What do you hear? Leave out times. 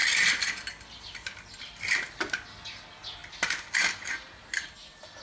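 Steel scissor jack being set under a car's side sill on concrete.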